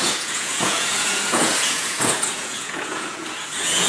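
Radio-controlled monster trucks running on a concrete floor: steady motor whine and tyre noise, with several knocks as a truck hits the ramp and tumbles.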